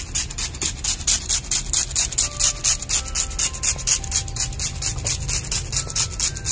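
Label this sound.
spray bottle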